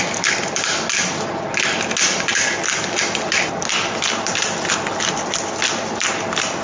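Hand-twisted salt and pepper grinders crushing grains over raw chicken breasts: a run of sharp, crunchy clicks, about three strong ones a second, that stops about six and a half seconds in.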